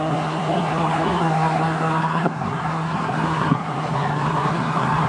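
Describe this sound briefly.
Vehicles running at highway speed, picked up from a moving car: a steady low engine drone over constant road and wind noise.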